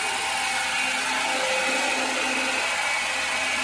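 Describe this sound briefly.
Old engine-driven farm blower fan running steadily, a loud rush of air with a constant whine and motor hum.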